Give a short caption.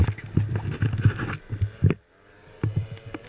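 Enduro motorcycle on a gravel track.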